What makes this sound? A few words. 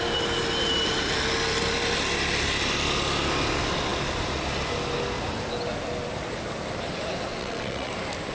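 traffic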